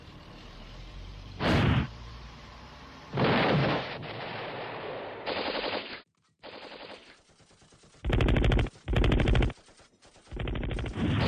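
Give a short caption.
Gunfire.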